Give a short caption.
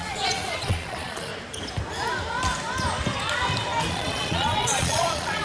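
Indoor volleyball rally in a gym: many voices of players and spectators calling and cheering, with sharp ball hits and a few short high squeaks.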